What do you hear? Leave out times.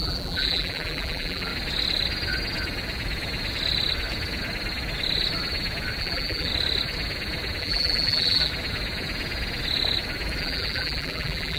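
Night chorus of frogs and insects.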